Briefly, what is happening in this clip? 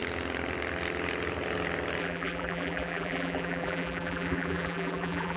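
Two Canadian Pacific EMD diesel locomotives, a rebuilt SD30C-ECO and SD40-3 with two-stroke EMD engines, work past hauling a freight train: a steady diesel drone whose pitch slowly shifts.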